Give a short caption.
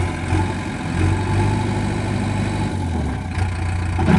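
JCB 3DX backhoe loader's diesel engine running with a steady low drone.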